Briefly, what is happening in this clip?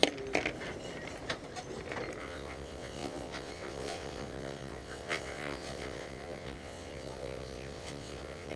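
Steady low outdoor rumble with faint, indistinct voices, and a few sharp clicks and knocks from a small bowfin and pliers being handled on a wooden dock deck.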